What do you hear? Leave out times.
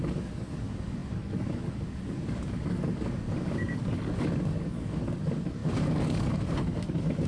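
Car driving, heard from inside the cabin: a steady rumble of engine and tyre road noise with a few scattered clicks.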